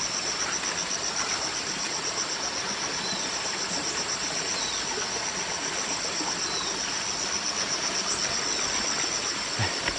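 An insect trilling steadily: a high-pitched, rapidly pulsing chirr over a quiet rural background.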